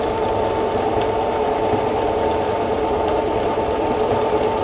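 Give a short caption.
Singer Confidence 7465 computerized sewing machine running steadily at an even pace, sewing a decorative stitch through thick towelling; quiet and smooth.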